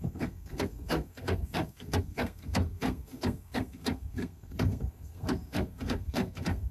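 Rapid run of sharp mechanical clicks, evenly paced at about three a second, that stops suddenly at the end.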